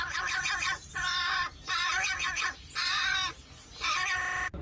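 A tame crow cawing in a series of harsh, rasping calls, about five in a row with short gaps, which cut off abruptly near the end.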